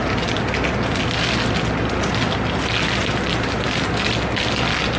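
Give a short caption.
Clear plastic belt wrapping crinkling and a metal belt buckle clicking as a belt is threaded and fastened: short irregular crackles over a steady low hum.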